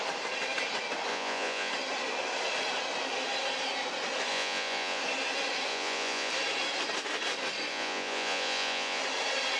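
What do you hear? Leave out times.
Coal hopper cars of a freight train rolling past close by: loud, steady noise of steel wheels running over the rails.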